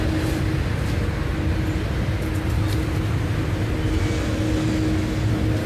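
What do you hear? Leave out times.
Steady low background rumble with a faint steady hum, like engines or traffic running, and a few faint ticks.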